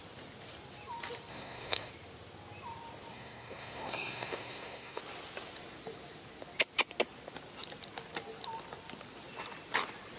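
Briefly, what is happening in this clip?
Steady high-pitched insect chorus of a tropical forest.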